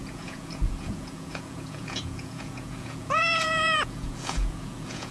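A cat meows once, about three seconds in: a single steady call under a second long. Around it come the small crisp crunches of someone biting and chewing an apple.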